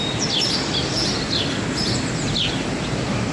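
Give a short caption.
Many small birds chirping and twittering in short, quick calls, over a steady rushing background noise that grows gradually louder.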